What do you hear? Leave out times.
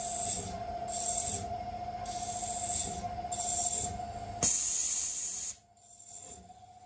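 CNC milling machine spindle spinning a nylon workpiece in a scroll chuck while a fixed turning tool cuts it.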